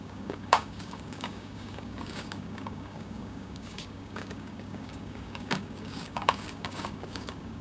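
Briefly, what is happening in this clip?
Linen hand-sewing thread being handled and rubbed against a lump of wax: scattered light rustles and scrapes with occasional sharp clicks, over a steady low hum.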